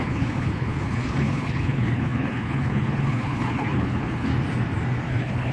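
Steady low rumble of background noise with no clear events, in the manner of distant traffic or a running ventilation fan.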